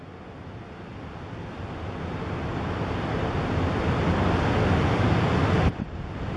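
Pacific Ocean surf breaking on a reef, a steady rushing wash of waves that swells louder over about six seconds, then dips suddenly for a moment near the end before going on.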